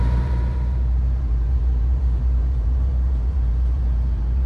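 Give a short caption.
MQ Power WhisperWatt 45 diesel generator's Isuzu four-cylinder diesel running at a steady speed, a constant low drone.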